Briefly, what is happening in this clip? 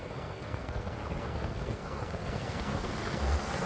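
Motor scooter riding along: steady low engine and tyre noise under wind rush on the microphone.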